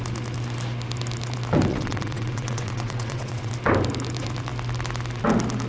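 Three sharp knocks about two seconds apart, each ringing off briefly, the middle one loudest. Under them run a steady low hum and rapid faint ticking.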